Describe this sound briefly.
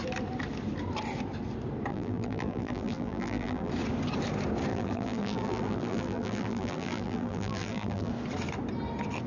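Screwdriver clicking and scraping on the terminal screws of an electric water heater's thermostat as the supply wires are fastened, many small ticks over steady background noise.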